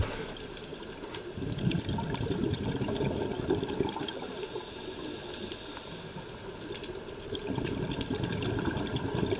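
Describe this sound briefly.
Scuba diver breathing through a regulator underwater.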